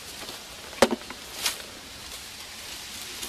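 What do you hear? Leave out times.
Scattered knocks and scrapes over a steady hiss while working the freshly dug hole.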